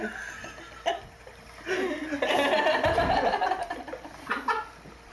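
People's voices: chuckling and laughter mixed with indistinct talk, with a brief low bump a little past the middle.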